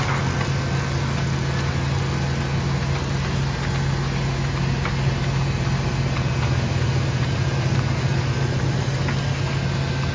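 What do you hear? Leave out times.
Vertical band resaw in a sawmill running steadily with a constant low motor hum as wooden boards are fed through the blade.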